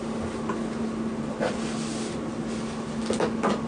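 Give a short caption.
A cat pawing and scratching at a taped cardboard box: a few short scratches and taps.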